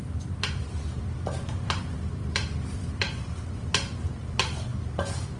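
Wooden spatula knocking and scraping against a wok while stirring scrambled eggs, in regular strokes about one and a half times a second, over a steady low hum.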